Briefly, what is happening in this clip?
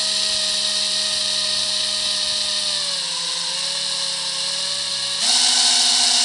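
Two salvaged quadcopter motors spinning propellers on a homemade RC airboat: a loud steady whine that steps up and down in pitch as the throttle changes.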